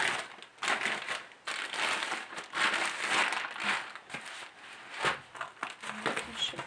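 White plastic postal mailer bag crinkling and rustling in irregular bursts as it is cut open with scissors and pulled apart to get a taped cardboard box out.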